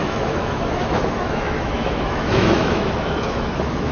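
Steady low rumble and hiss of busy airport-terminal background noise, with a short louder hissing swell about two and a half seconds in.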